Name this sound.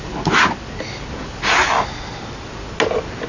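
shape sorter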